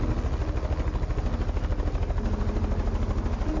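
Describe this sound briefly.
Helicopter with a two-bladed main rotor coming in close and landing, its rotor beating loud, fast and steady.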